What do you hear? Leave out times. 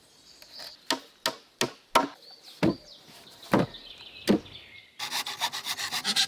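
Axe blows and knocks on logs: a long series of sharp wooden chops, some in quick runs of several strokes, with two stretches of rough scraping or rasping on wood.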